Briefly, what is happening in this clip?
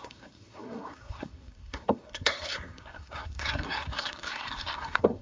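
Wooden spatula stirring and scraping a thick, wet eggplant and curd mixture in a metal pot, with irregular knocks against the pot.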